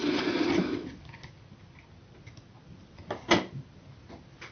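A brief low hum of a man's voice in the first second, then a few light clicks and taps from tarot cards being handled and swapped, the loudest about three and a half seconds in.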